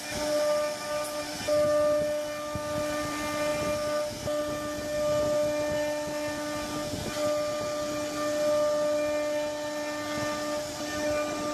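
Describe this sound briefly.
CNC router spindle running with a steady whine while its bit carves into a wooden panel, with the hiss of wood being cut underneath.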